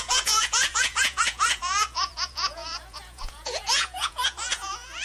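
Laughter: a long run of quick, high-pitched laughs, about four a second, over a steady low hum.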